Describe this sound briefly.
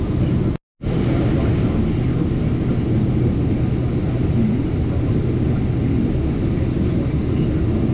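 Case IH 2388 combine running steadily, heard from inside the cab as a low, even drone while it harvests corn and unloads into a grain cart.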